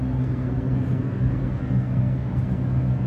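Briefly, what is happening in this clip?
Steady low machine hum with a constant droning pitch.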